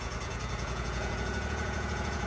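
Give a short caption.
Engine of a Wood-Mizer LT35 hydraulic portable sawmill running steadily.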